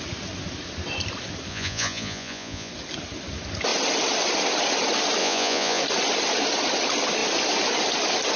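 Shallow rocky stream running over stones. For the first four seconds it is softer, with a few sharp clicks. Then it becomes a louder, steady rush.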